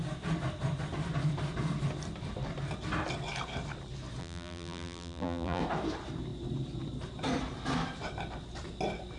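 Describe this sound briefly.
Steel knife and fork scraping and clinking on a ceramic plate while steak is cut into small pieces, in scattered separate strokes.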